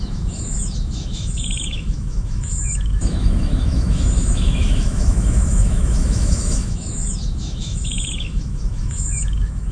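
Birds calling over and over, a short high chirp followed by a quick trill roughly once a second, over a steady low rumble of outdoor background noise.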